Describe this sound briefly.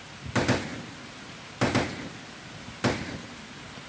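Vehicle-mounted heavy machine guns of the Browning M2 .50-calibre type firing single shots and short bursts of two or three, each crack trailing an echo.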